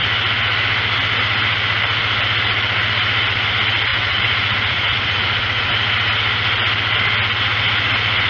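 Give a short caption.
Two-cylinder gasoline engine of a Miller Legend 200LE welder/generator running steadily, with an even hum that does not change. It keeps running after a tune-up of new spark plugs, points, condenser and coil, done because it would not stay running.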